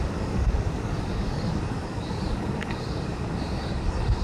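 Outdoor background noise: a steady low rumble with faint, high chirping in short repeated bursts, and a single sharp click about two and a half seconds in.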